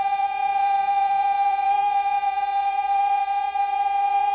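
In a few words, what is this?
man shouting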